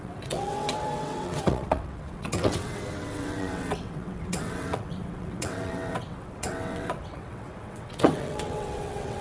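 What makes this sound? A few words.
power window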